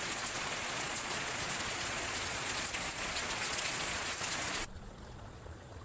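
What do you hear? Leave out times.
Heavy rain pouring steadily.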